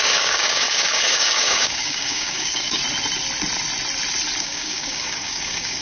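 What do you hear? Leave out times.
Fish pieces frying hard in hot oil in a wok, a loud steady sizzle, as a liquid is poured in from a jug.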